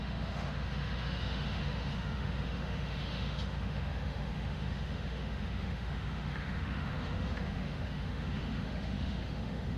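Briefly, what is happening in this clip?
Claas Lexion 770 combine harvester running steadily at work in wheat.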